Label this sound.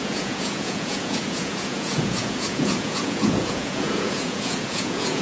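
safety razor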